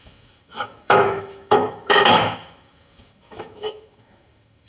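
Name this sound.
metal tools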